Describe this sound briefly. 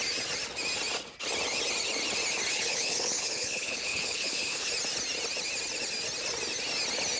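Electric motors and plastic gear trains of a brick-built RC off-road truck whining as it crawls over dirt and rocks, the whine rising and falling, with a few brief breaks.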